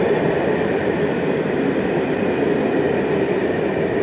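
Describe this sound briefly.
A freight train of open-top coal wagons rolling past: the steady, even noise of steel wheels running on the rails.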